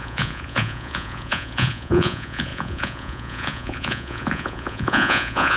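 Irregular light taps and clicks as hands press a plastic fidget spinner into Play-Doh and handle it on a table, growing denser near the end.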